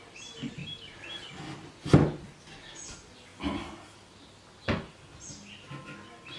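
Hardwood bunk-bed ladder parts knocking together as they are pushed onto their dowels: three sharp knocks about a second and a half apart, the first the loudest.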